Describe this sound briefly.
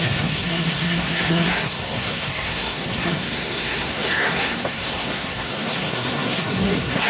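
Old diesel engine's belt-driven line shaft and pulleys running steadily, driving a band saw. A constant high hiss sits over a low hum.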